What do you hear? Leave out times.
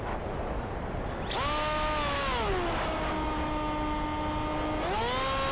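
Emax RS2205 brushless motor spinning the propeller of a Z-84 flying wing in flight, a whine that rises and falls in steps with the throttle.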